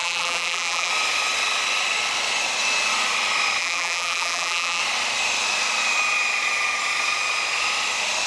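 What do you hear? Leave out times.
Electric rotary car polisher with a foam pad running steadily against the paint, a constant motor whine.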